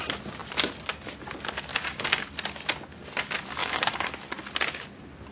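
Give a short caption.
Manila paper envelope being torn open and handled.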